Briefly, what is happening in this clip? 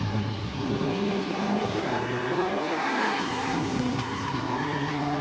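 Car engines revving hard as cars accelerate away.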